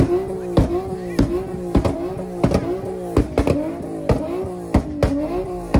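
Infiniti G coupe's V6 held at high revs on the rev limiter during a stationary burnout, with the rear tyres spinning. Sharp cracks come every half second to a second, each with a brief dip and recovery in engine pitch.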